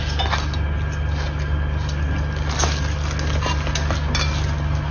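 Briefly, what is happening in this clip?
Light clinks and clicks of plates and food being handled at a table.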